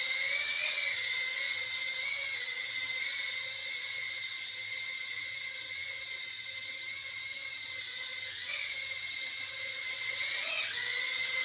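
Makerfire Armor Blue Bee 65 mm micro quadcopter in flight: a steady high-pitched whine from its tiny motors and propellers, rising briefly in pitch a few times as it manoeuvres.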